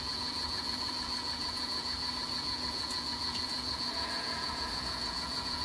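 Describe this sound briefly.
CNC lathe running at high spindle speed while a threading insert cuts a male thread on a metal shaft.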